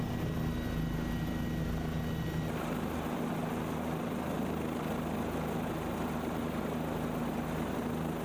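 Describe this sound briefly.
OH-58 Kiowa helicopter's turboshaft engine and rotor running steadily at close range, heard from the cockpit: a loud, dense rotor noise under a thin, high turbine whine.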